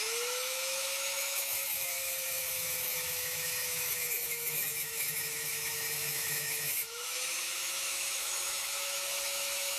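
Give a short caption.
Corded angle grinder switched on and spinning up.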